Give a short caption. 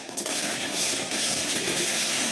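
Electrical arcing from a burning pole-mounted transformer or its cables.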